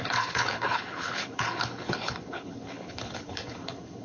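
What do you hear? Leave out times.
Light clicks, taps and rustles of paper and card as a hand-sewn junk journal is handled and its pages opened, in scattered clusters.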